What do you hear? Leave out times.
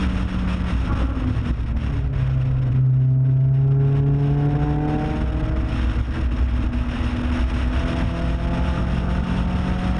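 Car engine running hard on a race track, heard through heavy wind buffeting on an outside-mounted camera.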